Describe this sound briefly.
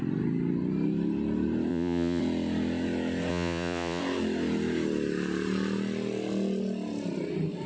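Cruiser motorcycle engine pulling away and accelerating past, its note rising as it gets going.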